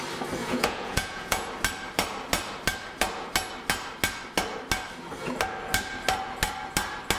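Power hammer pounding a glowing steel block held in tongs. The blows start about half a second in and come about three a second, with a brief pause near the middle, and each leaves a short metallic ring.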